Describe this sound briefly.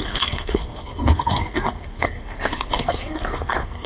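A person biting into and chewing a burger close to the microphone: faint, irregular wet mouth noises and small clicks.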